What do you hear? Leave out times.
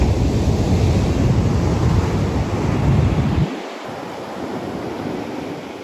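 Heavy surf from a hurricane swell breaking and washing up the beach, mixed with wind rumbling on the microphone.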